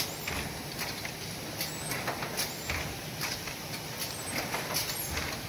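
Automatic bread-panning line running: a steady low machine hum with frequent irregular metallic clicks and knocks.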